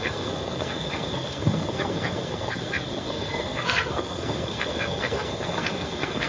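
Background animal calls: a run of short, repeated calls, several a second, over a steady high-pitched hum.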